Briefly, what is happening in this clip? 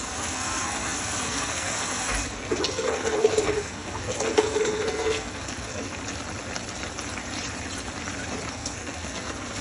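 Shredded beef and chopped vegetables simmering in liquid in a skillet: a steady bubbling and sizzling with scattered small pops.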